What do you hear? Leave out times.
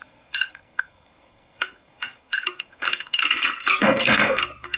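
Metal candle snuffers clinking against a glass jar as they are put into it: a few separate clinks.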